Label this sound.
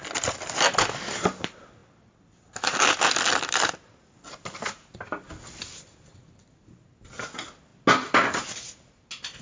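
plastic packaging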